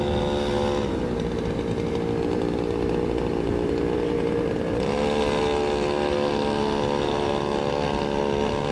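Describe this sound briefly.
Small outboard motor on an inflatable dinghy running at idle.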